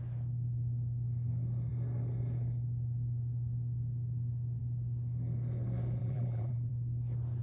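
A steady low hum at one fixed pitch under a dull rumble, with a faint hiss that swells twice.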